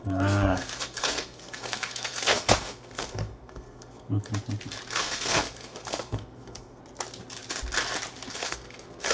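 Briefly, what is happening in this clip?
Foil trading-card pack wrappers crinkling and tearing as hands open and handle sealed packs, in a string of irregular crackly bursts.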